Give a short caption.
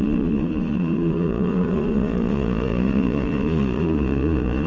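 1999–2004 Ford Mustang race car's engine under hard acceleration, heard from inside the car.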